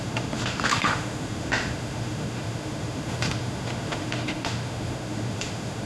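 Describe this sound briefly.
Hard plastic Blu-ray case being handled: a scattering of small clicks and taps.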